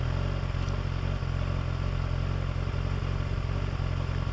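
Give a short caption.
Honda CB1000R's inline-four engine idling steadily.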